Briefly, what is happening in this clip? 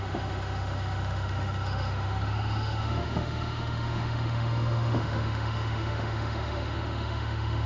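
Diesel engine of a freshly serviced JCB backhoe loader running steadily while the machine is driven and tested.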